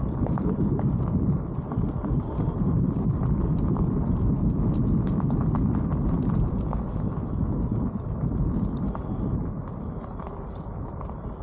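Bicycle rolling along a gravel road, its tyres crunching over the stones with a steady low rumble and scattered clicks. Over it a squeaky brake chirps again and again in a thin, high, cricket-like squeak.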